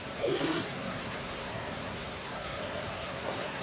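Steady background noise, an even hiss like a fan or room air, with a brief murmur of a voice about half a second in.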